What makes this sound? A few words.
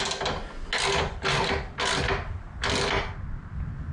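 ratchet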